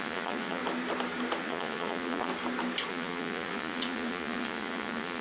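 Ratcheting box-end wrench clicking in quick runs as it turns a bolt on a flywheel puller fitted to a classic Mini flywheel, over a steady low hum.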